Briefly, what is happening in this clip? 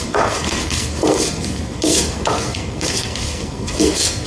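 Kitchen knife chopping peeled raw shrimp on a paper-lined wooden cutting board: six sharp knocks of the blade striking the board, irregularly spaced.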